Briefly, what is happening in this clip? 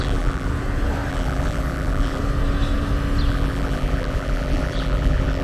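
Outdoor ambience.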